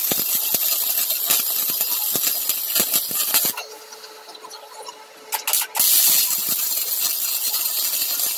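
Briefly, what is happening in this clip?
Electric arc welding on a steel bar: two runs of steady crackling arc hiss.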